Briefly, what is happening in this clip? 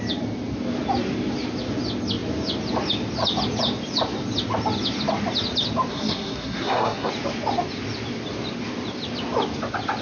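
Chickens clucking and small birds chirping in quick, high notes.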